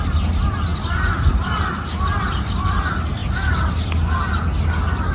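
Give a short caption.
A flock of birds calling continuously, a dense chatter of short, arching calls, over a steady low rumble.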